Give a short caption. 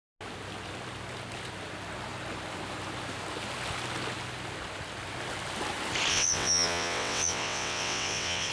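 Steady rushing, like running water in a stream.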